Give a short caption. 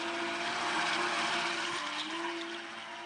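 Race car engine revving hard with tyre screech.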